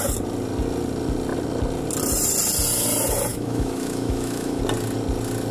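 Homemade disc sander driven by an old washing machine motor, humming steadily as a wooden block is pressed against the spinning sanding disc. The harsh sanding hiss stops about half a second in and returns about two seconds in for a second and a half. A low knock repeats about twice a second throughout.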